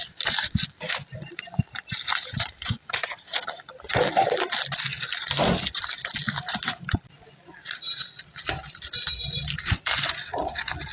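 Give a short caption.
Bubble wrap and thin clear plastic crinkling and rustling as they are handled and folded around small packets, coming and going in uneven bouts.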